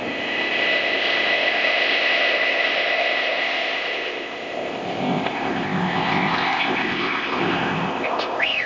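Jet airliner engines whining over a steady rush of airport traffic noise, with a lower engine sound falling and then rising in pitch midway. Two short rising-and-falling whistles come near the end.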